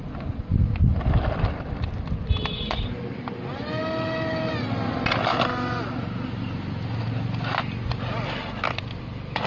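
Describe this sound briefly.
Small electric motors of a toy RC airplane spinning its propellers in two short bursts, each a whine that rises quickly, holds steady and drops off.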